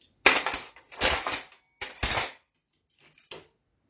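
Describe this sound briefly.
Stainless steel cutlery clattering and clinking as handfuls of spoons, forks and knives are lifted from dishwasher cutlery baskets and dropped into a plastic drawer organiser tray. It comes in irregular bursts with short pauses between them.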